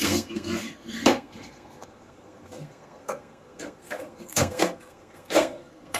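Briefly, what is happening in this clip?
Steel kitchen utensils clinking: a spoon knocking against a small steel bowl and steel plates in a few scattered sharp clinks.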